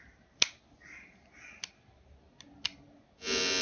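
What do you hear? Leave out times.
A few sharp clicks.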